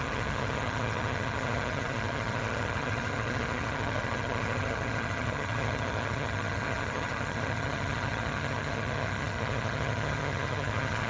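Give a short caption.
Sonalika DI 750 tractor's diesel engine running steadily while its hydraulic lift tips the loaded trolley.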